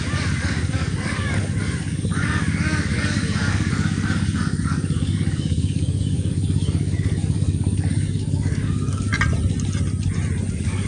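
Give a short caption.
Birds calling outdoors.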